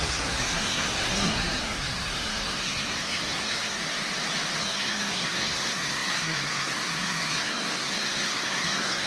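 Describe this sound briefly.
Steady rushing hiss of water from pond fountain jets falling back into the water.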